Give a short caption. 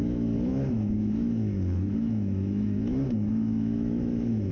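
Honda CRF250L's single-cylinder four-stroke engine pulling along a dirt track.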